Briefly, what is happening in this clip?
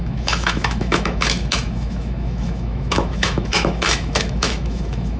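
A deck of oracle cards being shuffled by hand: three short runs of quick flicks and taps.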